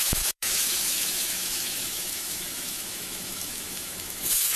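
Cut potatoes sizzling in hot oil in a kadai tempered with cumin seeds, dried chillies and bay leaves. The hiss is loud and steady, cuts out for an instant about half a second in, eases slightly, then flares up again near the end.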